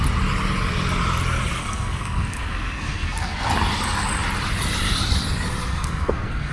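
Road traffic: cars passing on the street, a steady tyre-and-engine noise that swells between about three and a half and five and a half seconds in as a vehicle goes by.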